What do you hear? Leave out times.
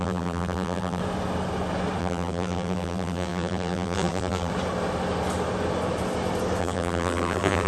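Tracked forestry mulcher with a Fecon mulching head.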